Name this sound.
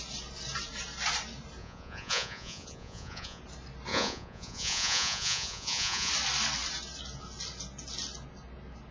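plastic bag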